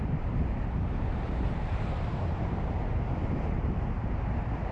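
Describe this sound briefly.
Steady road and wind noise of a car driving along a city street, heaviest in the low end.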